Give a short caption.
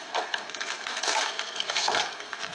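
Clear plastic packaging crackling and clicking as it is pried open and handled.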